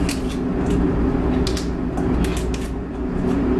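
Tough outer leaves of a whole artichoke snapping off as they are pulled by hand, several short sharp snaps at irregular intervals, over a steady low machine hum.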